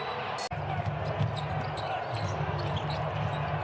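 Basketball being dribbled on a hardwood court, scattered bounces and court noises over steady arena hum, with a brief dropout in the sound under a second in.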